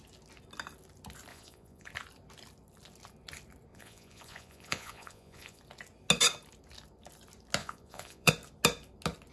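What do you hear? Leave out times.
Metal fork stirring and mashing a thick, creamy cream-cheese and mayo filling in a ceramic bowl, its tines clinking against the bowl in irregular sharp taps.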